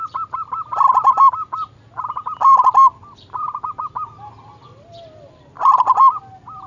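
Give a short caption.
Zebra dove (perkutut) cooing over and over, each phrase a quick run of short notes ending in a loud, deep coo.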